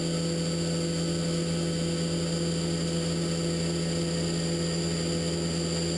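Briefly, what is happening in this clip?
Haas Super Mini Mill 2 CNC vertical mill running its spindle at a steady speed while cutting a part held in the vise: a loud, unchanging machine whine made of several steady tones.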